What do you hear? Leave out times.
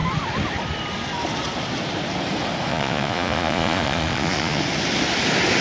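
Small sea waves breaking and washing up a sandy beach.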